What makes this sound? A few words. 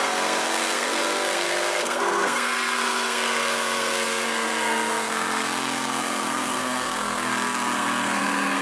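motorcycle engine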